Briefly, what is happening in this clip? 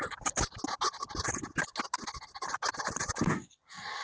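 Small T10 Torx screwdriver working the screws in the plastic case of a Greenworks 82V Optimus battery pack: a run of quick clicks and scrapes.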